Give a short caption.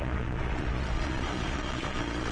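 Steady rush of wind on the microphone and rolling noise from riding an electric bicycle, unbroken throughout.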